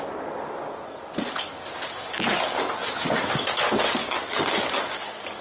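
A sharp knock about two seconds in, then an irregular run of clicks and taps for about three seconds, like hard-soled footsteps and objects being handled.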